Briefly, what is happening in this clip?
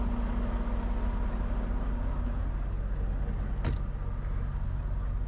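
Semi truck's engine running with a steady low rumble and a steady hum.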